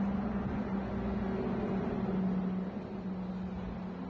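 Range Rover Sport's 3.0 V6 engine idling with the bonnet open, a steady even hum.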